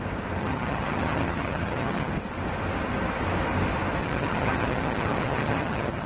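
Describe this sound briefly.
Boat underway: steady wind on the microphone and rushing water from the wake, over the low drone of the boat's twin Caterpillar 3116 diesels.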